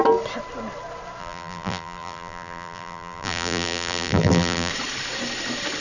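A couple of sharp knocks with a brief ring, then, from about halfway, a tap running steadily into a basin of water as cucumbers are washed under it, with a dull knock as they are handled in the basin.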